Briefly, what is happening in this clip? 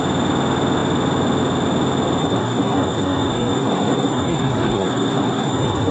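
Steady cabin noise inside a running city bus: engine and road noise, with a constant high-pitched whine over it.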